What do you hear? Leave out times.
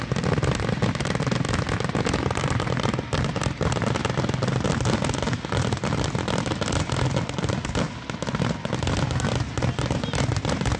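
Aerial fireworks finale barrage: a dense, unbroken run of rapid, overlapping shell bursts and crackle, loud throughout.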